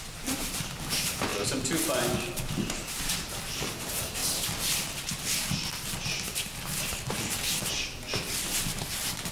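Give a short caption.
Bare feet shuffling and stepping on gym mats, with light slaps of boxing gloves, during a partner slipping drill. Low voices sound now and then.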